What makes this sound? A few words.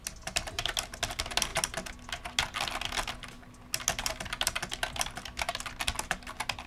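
computer keyboard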